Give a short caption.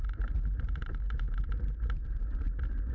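Mountain bike riding uphill on a dirt and gravel track, heard through a bike- or body-mounted action camera: a steady, heavy rumble with constant small clicks and rattles from the tyres and bike over the gravel.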